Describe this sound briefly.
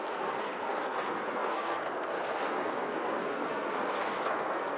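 Onboard sound of an electric FPV plane in flight: wind rushing over the camera with the brushless motor and 7x5 propeller humming steadily, and scattered low buffeting knocks.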